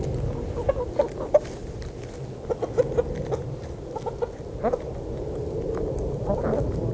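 Backyard chickens clucking in short, scattered calls as they crowd a hand and peck greens from it.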